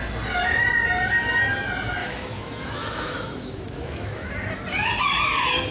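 Roosters crowing twice: one crow about half a second in and another near the end.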